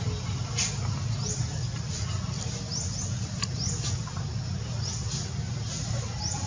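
Repeated short high chirps, each a quick rising sweep, coming about once a second at uneven intervals over a steady low rumble, with a few sharp faint clicks.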